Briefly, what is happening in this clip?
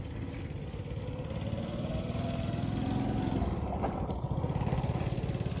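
A motor vehicle's engine passing by.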